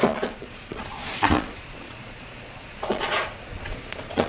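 Hard plastic trading-card cases being handled and set down on a table: a scatter of clicks and knocks, the loudest about one and a half seconds in, with a brief scuffing rustle a little after three seconds.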